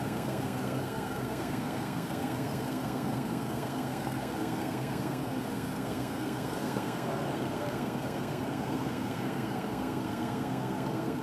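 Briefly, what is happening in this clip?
Airbus H175 twin-turbine helicopter running on the ground with its rotors turning: a steady, loud rotor and engine noise with a thin high turbine whine, unchanging throughout.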